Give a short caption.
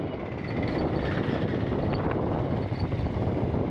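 Wind blowing on the microphone of a phone on a moving motor scooter, over the scooter's engine and road noise.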